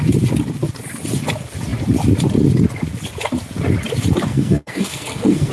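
Carabao-drawn sled dragging through a flooded, muddy rice paddy: irregular sloshing and splashing of mud and water as the animal wades, with a brief cut in the sound shortly before the end.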